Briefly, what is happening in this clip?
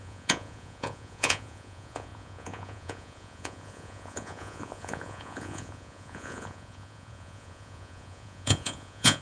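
Chopsticks tapping and clicking against a ladle and pot while stirring miso into the broth, over a low steady hum.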